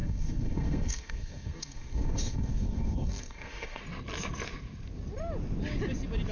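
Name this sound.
wind noise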